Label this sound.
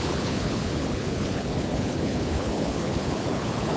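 ocean surf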